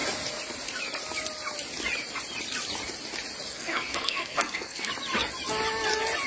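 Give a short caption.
A flock of chickens clucking and calling.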